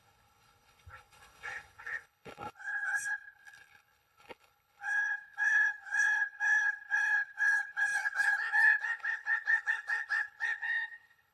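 Male birds-of-paradise calling in display: one loud call about two and a half seconds in, then a string of loud calls about twice a second that speeds up into a fast run about seven and a half seconds in and stops just before the end.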